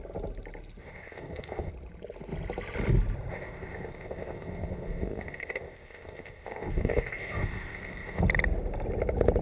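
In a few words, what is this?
kayak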